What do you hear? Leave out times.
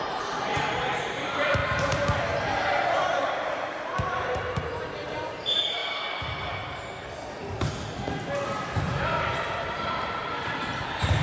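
Indoor volleyball rally: the ball is struck several times, sharp smacks that echo in the large gymnasium, with players' voices calling and shouting in between.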